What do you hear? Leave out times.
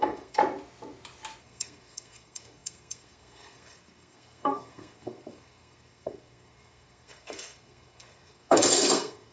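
Sipo mahogany boards knocking and clacking against one another and the workbench as glued-up strips are stacked and handled, in scattered knocks.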